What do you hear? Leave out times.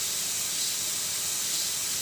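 Steady high hiss of gas jetting from a laser drilling head's nozzle onto a thin stainless steel tube.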